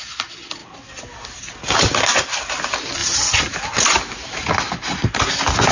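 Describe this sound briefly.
Paper banknotes and envelopes rustling and crinkling as cash is handled and stuffed into envelopes, with small sharp clicks and taps.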